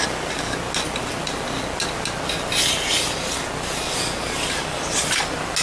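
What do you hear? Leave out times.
Mostly near silence with faint scattered clicks and short scrapes from a steel cleaning rod and 22 caliber wire bore brush being worked through an AR-15 barrel.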